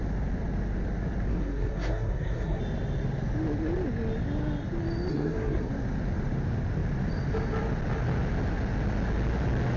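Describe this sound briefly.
A Suzuki Burgman 125 scooter's single-cylinder engine runs at low speed in heavy traffic, under steady wind rumble on the microphone.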